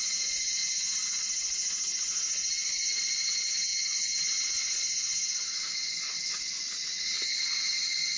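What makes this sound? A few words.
cicada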